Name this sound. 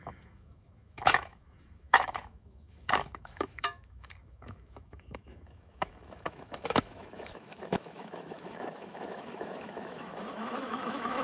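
food chopper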